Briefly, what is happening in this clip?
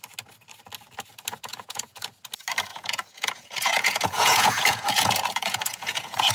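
Plastic housing parts of an LED moving-head light clicking and scraping as it is put back together, with a hand screwdriver turning screws.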